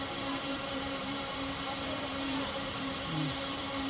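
Steady mechanical whirring with a constant low hum, with a brief faint voice sound a little over three seconds in.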